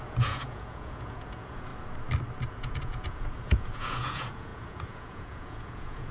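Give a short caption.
Woodcut carving gouge cutting into a woodblock: irregular short scraping strokes, with light knocks from the tool and block being handled.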